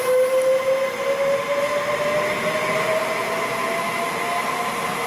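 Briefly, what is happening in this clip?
Trenitalia Pop (ETR104) electric multiple unit pulling away: its traction motors and inverters whine in several tones that rise in pitch as it gathers speed, over the rumble of wheels on rail.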